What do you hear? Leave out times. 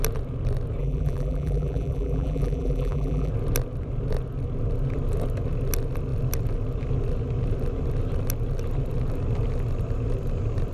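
Wind and road rumble on a GoPro Hero4 solidly mounted to a moving bicycle's seat, with frequent small clicks and rattles from the bike carried through the mount.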